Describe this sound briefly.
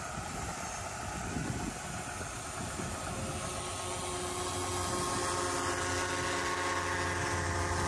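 Diesel engines of heavy earthmoving machinery, dump trucks and a bulldozer, running with a steady low rumble.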